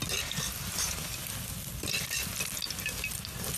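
Cabbage pakoras sizzling and crackling in hot frying oil in an aluminium kadai, with a wire mesh skimmer scraping through the pan as the fried pakoras are lifted out. The crackling gets busier about two seconds in.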